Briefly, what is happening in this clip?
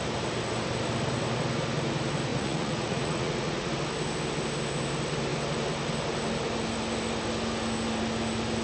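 SKP PR 5000 VG industrial marquee washing machine running: a steady mechanical hum and rush with a constant drone.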